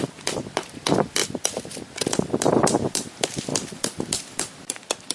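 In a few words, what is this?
knife chopping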